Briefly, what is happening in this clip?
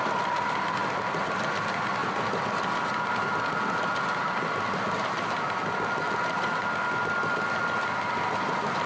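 Model coal train's hopper cars rolling steadily over track, a continuous rattling run of wheels with a thin steady whine over it.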